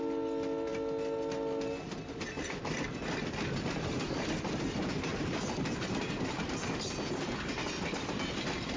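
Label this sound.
train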